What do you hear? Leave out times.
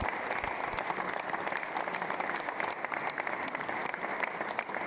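Audience applauding.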